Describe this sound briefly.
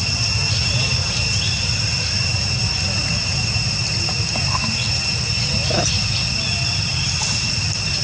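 Insects chirring steadily in two high, unbroken tones, over a low steady rumble.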